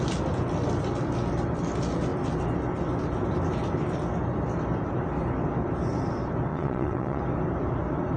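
Steady low noise inside a Chu-Kuang express passenger coach running between stations, even and unbroken.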